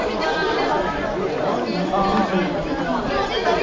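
Background chatter of several people talking at once, at a moderate level, with no single voice standing out: spectators and people along the sideline.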